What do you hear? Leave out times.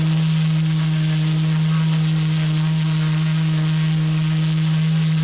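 Pressure washer lance blasting block paving.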